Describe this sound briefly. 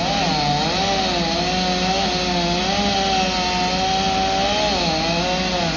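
Chainsaw cutting through wood, its pitch wavering up and down as the chain loads and frees, over the steady drone of the telehandler's engine.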